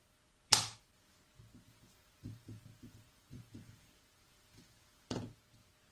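Plastic lid of an earbud charging case snapping, twice: a sharp click about half a second in and another near the end. Between them, soft taps of the case being handled.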